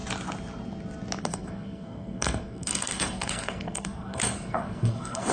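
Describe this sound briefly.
Small plastic toy package crinkling and clicking as it is handled in the fingers.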